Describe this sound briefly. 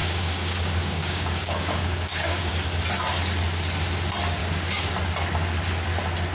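Meat sizzling as it stir-fries in a steel wok.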